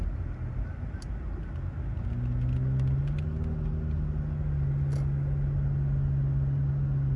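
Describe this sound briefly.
A car's engine and tyre noise on a wet road, heard from inside the cabin while driving slowly.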